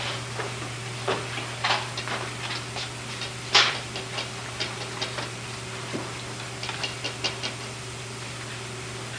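Small scattered clicks, taps and rustles, one louder near three and a half seconds in, over a steady low electrical hum.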